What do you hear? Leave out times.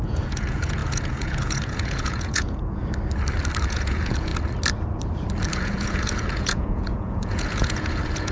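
Spinning reel being cranked in stretches with short pauses while a hooked fish is played, its gears giving a hissing whir.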